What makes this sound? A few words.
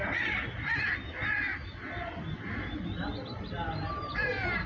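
bird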